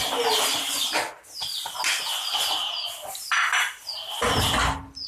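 Blue spatula scraping and knocking against a blender jug as tempoyak is pushed in, with a few sharp clicks and a brief low thud about four and a half seconds in. Birds chirp repeatedly in the background.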